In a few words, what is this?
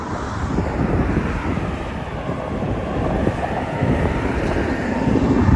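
airplane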